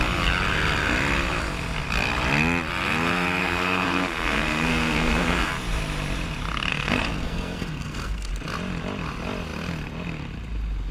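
Dirt bike engine revving, its pitch rising and falling again and again as the rider works the throttle through the gears across the sand dunes.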